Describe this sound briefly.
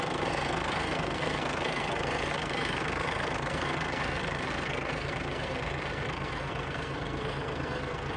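Mitsubishi Fighter truck's 6D14 straight-six diesel engine idling steadily with an even knock.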